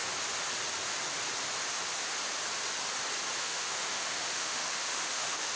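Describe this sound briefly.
Heavy rain falling in a steady downpour, an even hiss without a break.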